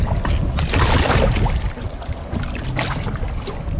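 Water splashing and sloshing at the boat's side as a cobia is held in the sea and released, over a steady low rumble of wind on the microphone, with a few sharp knocks.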